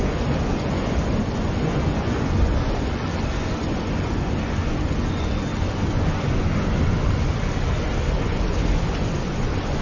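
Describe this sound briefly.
Rain falling steadily on tree leaves.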